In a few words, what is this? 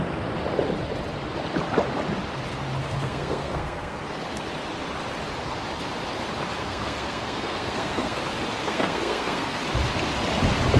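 rushing water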